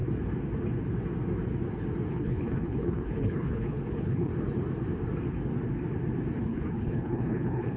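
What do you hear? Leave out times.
Kinki Sharyo–Kawasaki electric train running at speed, heard from inside the car as a steady rumble of wheels and running gear.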